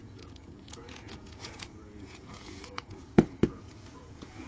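Trading cards being handled by hand: soft rustling and light ticks, with two sharp clicks in quick succession about three and a half seconds in.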